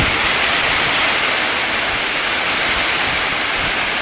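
Heavy rainstorm: a downpour driven by strong wind, heard as a loud, steady rushing hiss, with a brief low gust on the microphone just after the start.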